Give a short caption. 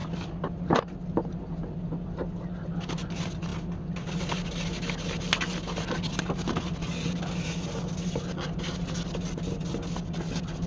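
Hand sanding: a sheet of sandpaper rubbed back and forth over the worn wooden handle of an antique paint scraper, in runs of strokes with a couple of short pauses.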